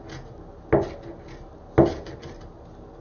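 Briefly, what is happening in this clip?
One-handed mezzaluna rocking-blade knife mincing curly parsley in a hollowed chopping bowl.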